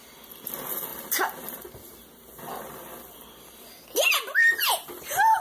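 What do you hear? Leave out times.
Children blowing hard at birthday candles on cupcakes in several breathy puffs, the candles refusing to go out.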